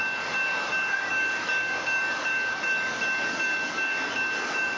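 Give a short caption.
Norfolk Southern GE Dash 9 diesel locomotives, their 16-cylinder engines working under power and blowing smoke, as an intermodal train pulls off a siding.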